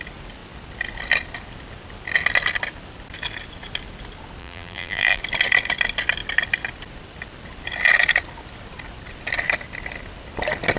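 Irregular clusters of fast clicking and clinking, heard through a camera underwater, coming in short bursts about every second or two.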